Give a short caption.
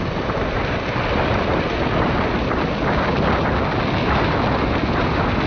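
Wind buffeting a helmet-mounted camera's microphone, mixed with the rumble of a gravity drift trike's wheels rolling fast on asphalt.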